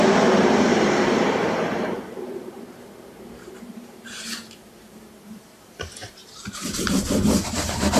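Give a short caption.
Pigment being scrubbed with a brush over an inked, carved woodblock, swelling louder before it stops; after a quieter pause with a few light clicks as paper is laid on the block, a baren is rubbed hard and fast back and forth across the back of the paper, taking the impression from the key block.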